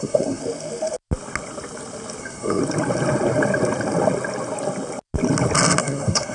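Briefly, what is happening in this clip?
Scuba diver's regulator breathing heard underwater.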